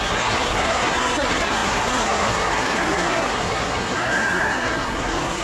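Steady wash of ocean surf against a rock jetty, with faint wavering bird calls about two and a half seconds in and again about four seconds in.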